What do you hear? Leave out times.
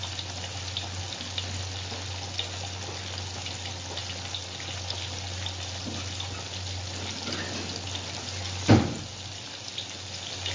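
Flour-coated chicken pieces deep-frying in a wok of hot oil: a steady sizzle with fine crackles, over a low steady hum.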